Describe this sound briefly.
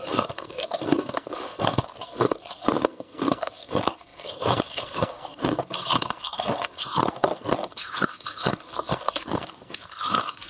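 A person biting and chewing a chunk of white ice, close to a clip-on microphone.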